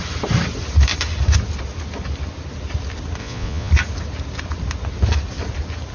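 Hairless guinea pig chewing cilantro: faint, quick crunching clicks, with two soft knocks about one second and four seconds in.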